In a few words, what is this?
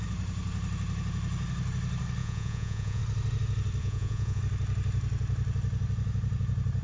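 motorcycle engine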